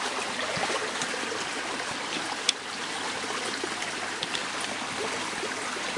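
Steady rush of a flowing stream, with two sharp clicks, one near the middle and one near the end.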